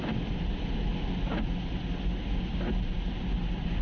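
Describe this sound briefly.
Steady road and tyre noise heard inside a car driving on a rain-soaked road.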